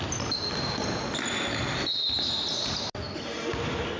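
A basketball bouncing on a wooden-sprung gym court, with many short, high sneaker squeaks from players running and stopping on the floor, one squeak held for about a second near the middle.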